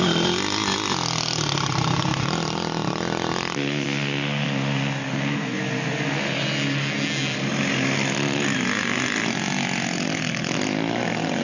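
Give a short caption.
Small quad bike's engine revving, its pitch rising and falling with the throttle as it rides a dirt course.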